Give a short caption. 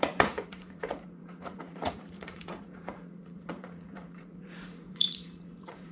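Plastic push-pin rivets being pried and popped out of a Yamaha R1's front fairing liner, with scattered sharp clicks and knocks at irregular intervals over a steady low hum.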